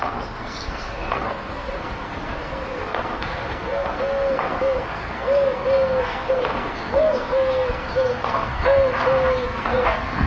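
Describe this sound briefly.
Male mallard bathing: faint, irregular splashes and water flicks as it dips its head and throws water over its back. A bird coos in the background in repeated phrases of short, low notes, in two bouts.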